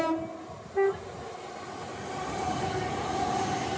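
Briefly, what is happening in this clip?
Great Western Railway electric train's two-tone horn.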